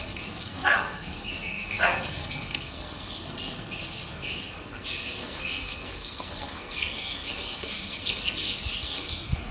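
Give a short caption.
Outdoor garden ambience: small birds chirping on and off throughout.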